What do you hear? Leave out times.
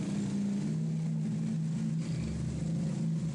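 A motor vehicle's engine running steadily while under way, its drone rising and falling a little in pitch.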